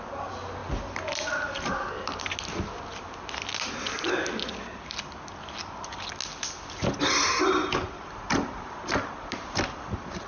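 Slime being squeezed and kneaded by hand, giving irregular clicks and pops, with a short rustle about two-thirds of the way through.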